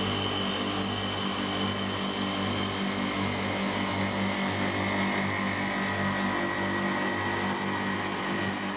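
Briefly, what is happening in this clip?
Double-spindle CNC wood lathe running with its four cutters turning two wooden stool or stair legs at once. A steady motor and spindle whine mixes with the continuous hiss of the blades cutting wood.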